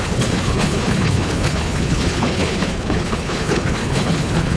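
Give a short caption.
Empty covered hopper cars of a freight grain train rolling past at a steady speed, their steel wheels running on the rails in a continuous, even noise.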